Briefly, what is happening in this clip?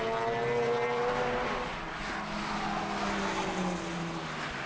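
Several race cars driving through a corner one after another. Their engine notes rise and fall and overlap as each car passes.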